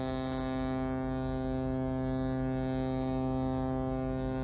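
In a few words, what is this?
ship horn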